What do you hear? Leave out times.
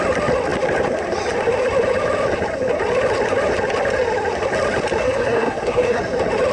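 Onboard sound of a WPL K-1 1:12 RC truck's small electric motor and gearbox whining as it drives over dirt and gravel. The pitch rises and falls with the throttle, and it drops out briefly a few times when the throttle is let off.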